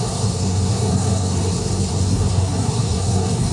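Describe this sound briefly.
FASS DDRP electric fuel lift pump on a Cummins 24-valve diesel running with the key on and the engine off, a steady hum under an even hiss. It is holding a little over 20 PSI of fuel pressure at the injection pump, a healthy reading.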